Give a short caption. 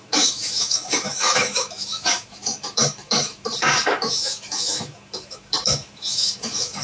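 Hand whisk scraping and clinking against a stainless steel mixing bowl as dry ingredients (flour, cocoa powder, salt and baking powder) are whisked together: a quick, irregular run of metal taps and scrapes.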